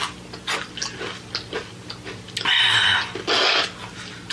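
A person chewing a mouthful of crunchy hot chips close to the microphone: a run of small crisp crunches. About two and a half seconds in come two loud breathy rushes of air.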